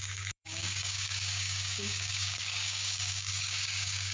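Salmon steak frying in a nonstick pan, in its own rendered fat and a little cooking oil, with a steady sizzle. The sound cuts out for a moment about half a second in.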